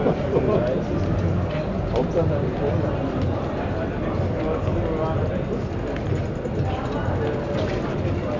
people partying on the street during the opening of a new bar
the city, the country & me: june 27, 2010